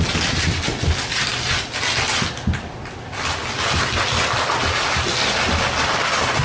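Crinkle-paper puppy toy crackling and rustling as French Bulldog puppies bite and tug at it, with a short lull about two and a half seconds in.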